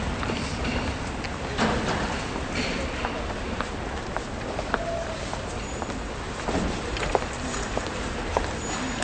St Martin Ln, Londres, Royaume-Uni - St Martin Ln
Ambiance in the street, Zoom H6